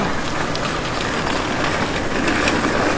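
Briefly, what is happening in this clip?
Wind rumbling on a handheld microphone over city street noise, a steady rumbling hiss.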